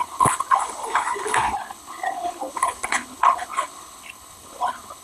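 Light clicks and taps of a plastic cup, spoon and small plastic squeeze bottle being handled, with one sharper click about three seconds in.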